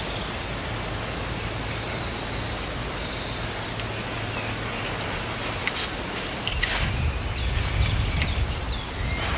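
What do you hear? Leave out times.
Outdoor ambience.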